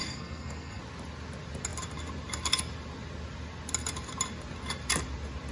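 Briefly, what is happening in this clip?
Steel and friction clutch plates clinking lightly as they are set into a TH350 clutch drum.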